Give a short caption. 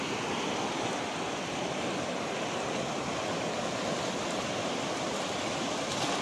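Steady rush of a fast, swollen muddy river, with wind on the microphone.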